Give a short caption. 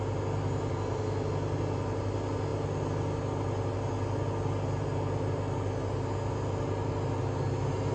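Hotpoint Aquarius WMA32 washing machine on a test spin, its drum spinning at speed. The motor and drum give a steady low hum with a higher steady tone over it.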